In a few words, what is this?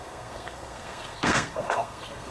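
spear impact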